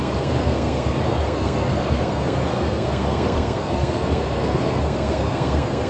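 Diesel engines of heavy earthmoving machinery, a wheel loader and a backhoe loader, running steadily: a continuous low rumble with an even rushing noise over it.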